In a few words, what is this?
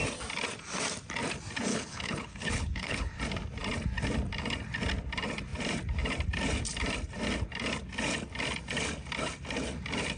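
kitchen tool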